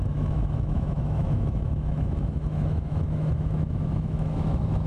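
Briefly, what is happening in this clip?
Kawasaki Ninja ZX-10R's inline-four engine running steadily at cruising speed, mixed with a steady rush of wind and road noise.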